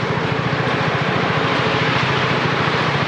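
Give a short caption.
Small motorbike engine running at low speed with a steady, even pulse as the bike is ridden slowly.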